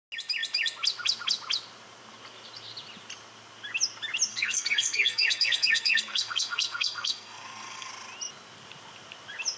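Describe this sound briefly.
Northern cardinal singing.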